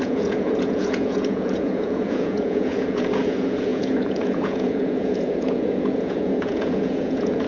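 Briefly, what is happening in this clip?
Gas forge burner running with a steady rushing noise while a hammer head heats. After a cut, the hot hammer head is quenched in a bucket of liquid.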